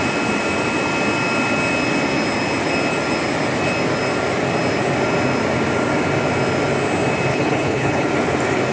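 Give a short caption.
CNC vibrating-knife cutting machine running as it cuts a drywall board: a steady, even rushing noise with several thin, high whining tones over it.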